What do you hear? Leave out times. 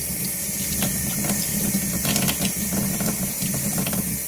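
Water running from a faucet into a utility sink. The stream's sound shifts in loudness and tone several times as hands move in and out of it while washing with a bar of soap.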